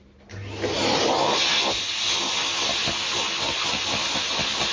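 Small vacuum cleaner starting about half a second in, then a steady suction hiss with fine crackling as its nozzle, pressed to an AirPod's speaker grille, draws out window-cleaner liquid and loosened dirt.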